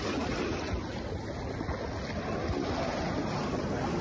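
Gentle waves lapping on a sandy shore, a steady wash of water.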